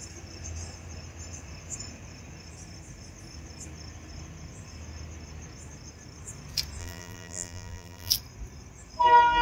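Crickets chirping steadily and faintly in the dark, with two short clicks. Near the end, the approaching goods train's locomotive horn starts: a loud blast of several steady tones at once.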